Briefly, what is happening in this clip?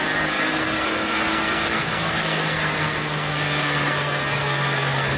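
Triumph Sprint ST 955i's three-cylinder engine revving up through the gears.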